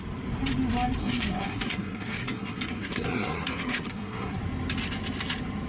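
Car engine idling, heard from inside the cabin, with scattered light clicks and jingles of small items being handled. A faint voice comes in briefly about three seconds in.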